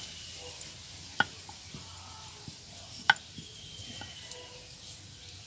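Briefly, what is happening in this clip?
Wooden rolling pin rolling dough thin on a round wooden rolling board, with a few sharp, scattered knocks of wood on wood.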